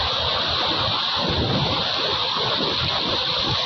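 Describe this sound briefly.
Sea surf washing over a rocky shore: a steady rush of water with irregular low surges underneath.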